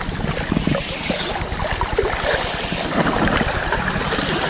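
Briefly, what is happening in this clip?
Wind buffeting the microphone over small sea waves washing against the rocks, a steady rushing noise with low rumbling.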